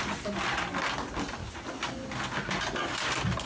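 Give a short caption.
Classroom room noise during desk work: scattered, irregular taps, knocks and rustles from students working at their desks.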